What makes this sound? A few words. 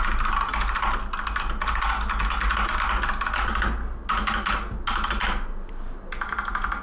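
mechanical keyboard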